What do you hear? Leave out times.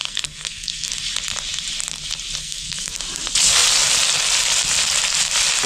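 Light clicks and scrapes.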